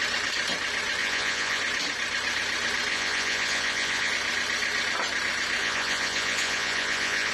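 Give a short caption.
Homemade band sawmill running steadily.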